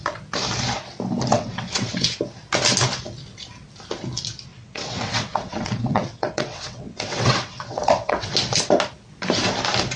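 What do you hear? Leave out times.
A bare hand mixing cut potatoes, onion and mushrooms with mayonnaise in a plastic bowl, turning the pieces over in irregular strokes with short pauses between them.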